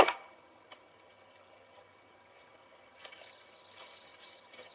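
A single sharp knock of a hatchet on the wooden ridge pole just after the start, with a fainter tap a moment later. In the last couple of seconds come soft, irregular crackles of footsteps in the grass and forest litter.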